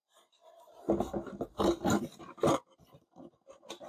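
Cardboard packaging and plastic wrap being handled on a wooden table: an irregular run of scrapes, rustles and knocks starting about a second in.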